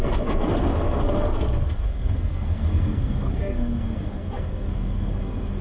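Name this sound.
car engine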